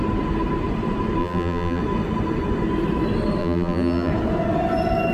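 New York subway 7 train of R188 cars running past along the station platform, with steady wheel-and-rail rumble and a thin steady whine. From about three seconds in, a motor whine rises in pitch as the train picks up speed leaving the station.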